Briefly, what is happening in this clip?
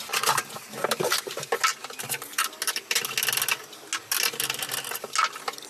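Hands unplugging and pulling power cables inside an open PC tower case: a busy run of clicks, taps and rattles of plastic connectors and cables against the metal case.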